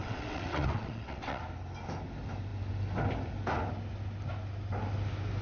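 Loaded Eicher truck's diesel engine running with a steady low hum as it rolls across steel ferry ramps. Several loud metal clanks come from the ramp plates, the loudest about a second in and two more at around three seconds.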